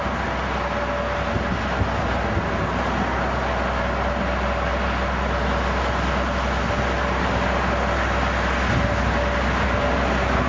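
Steady vehicle noise: a low rumble under an even hiss, with a faint steady hum. It cuts off suddenly near the end.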